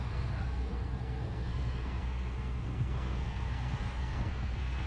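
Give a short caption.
Steady low mechanical drone of an idling engine that does not change in pitch, with voices in the background.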